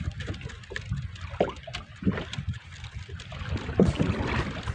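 Water lapping against a small wooden boat's hull, under a low steady rumble of wind on the microphone, with a few light knocks.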